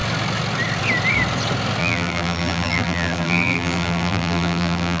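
A heavy diesel engine runs steadily at idle with a low, even hum. Birds chirp several times about one to four seconds in.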